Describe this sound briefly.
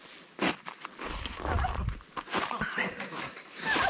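Irregular sharp clicks and knocks from hands handling a freshly caught perch and its lure close to the microphone.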